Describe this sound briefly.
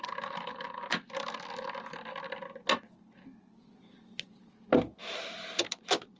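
Small magnetic balls clicking sharply as they snap onto one another, one at a time and sometimes in quick runs. Between the clicks are stretches of rubbing, rattling noise.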